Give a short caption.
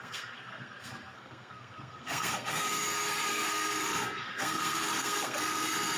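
Black and Decker GC1800 18-volt cordless drill/driver boring a masonry bit into a soft concrete hollow-block wall. After a few light clicks.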